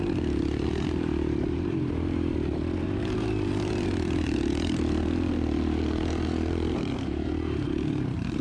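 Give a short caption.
Kawasaki KLX mini dirt bike's single-cylinder four-stroke engine running while being ridden on a dirt track. Its pitch rises and falls continually as the throttle is opened and closed through the turns.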